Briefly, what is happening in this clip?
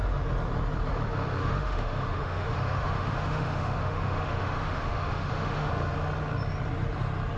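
Triumph Street Triple R's three-cylinder engine running under way on a motorcycle ride.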